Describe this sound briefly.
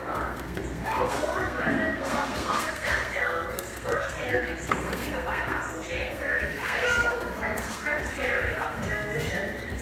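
Cat exercise wheel turning as a Bengal cat runs on it, with the cat's rhythmic footfalls on the track; voices talk over it throughout.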